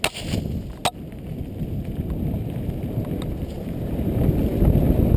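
Wind rumbling on the microphone and tyres running over a dirt trail during a fast descent on a Specialized Demo downhill mountain bike. The rumble grows louder over the last couple of seconds as speed builds. Two sharp knocks come about half a second and just over half a second in.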